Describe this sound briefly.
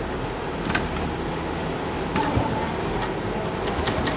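Sailmaster 366-76-12 industrial zig-zag sailmaking sewing machine stitching with a fast, even clatter of stitches.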